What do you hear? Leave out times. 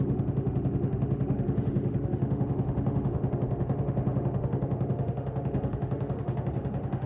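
River boat's engine running steadily under way, a loud, fast and even chugging.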